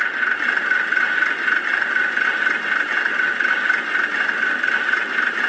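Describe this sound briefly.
Sound decoder in a Bachmann OO Class 105 DMU model playing a Class 108 diesel railcar engine sound, running steadily through the model's small speaker. The sound is thin, with little deep bass.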